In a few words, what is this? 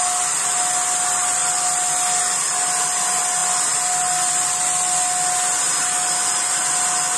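paint sprayer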